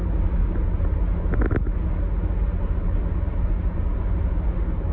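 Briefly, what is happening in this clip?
Steady road and engine noise of a car cruising at highway speed, heard from inside the cabin, mostly a deep rumble with tyre hiss. A few brief knocks break through now and then, as from bumps or joints in the road surface.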